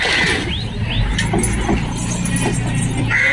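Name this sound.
cow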